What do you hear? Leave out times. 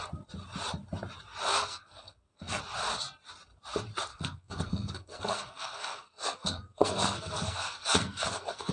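Hands pulling and folding the flour-dusted sugar mass for lachha patisa, giving irregular rubbing and scraping strokes against a work surface.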